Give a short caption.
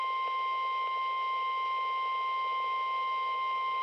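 AlertWorks EAR-10 NOAA weather radio receiver going off for the Required Weekly Test. A brief screech of data header opens it.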